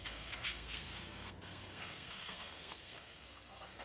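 Compressed air hissing steadily from a hand-held air gun on a hose, with a brief break about one and a half seconds in.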